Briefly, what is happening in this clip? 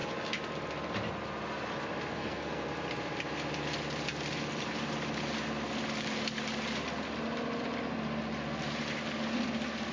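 Kubota tractor's diesel engine working under load as its front-end loader pushes through bamboo, with bamboo canes cracking and splintering throughout.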